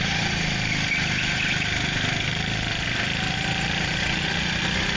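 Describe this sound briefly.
Go-kart engine recorded on board, running hard with its note rising and falling as the kart accelerates and lifts off for the corners, with a steady hiss over it.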